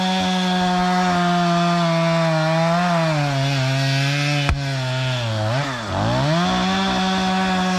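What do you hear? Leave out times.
Chainsaw running at high revs cutting into a dead beech log, its pitch dipping again and again as the chain bogs down in the wood.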